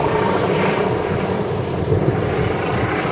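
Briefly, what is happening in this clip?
Propeller aircraft engine droning steadily overhead as the plane flies off, slowly fading.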